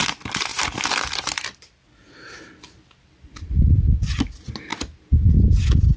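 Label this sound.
foil wrapper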